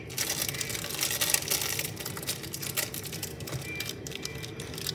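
Plastic wrapper of a strawberry Nutri-Grain cereal bar being opened by hand: irregular crinkling and small crackles.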